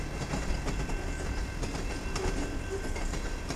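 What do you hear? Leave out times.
Freight train cars, including a string of CP Rail camp cars, rolling past at steady speed: a continuous low rumble of steel wheels on rail with a constant patter of clicks.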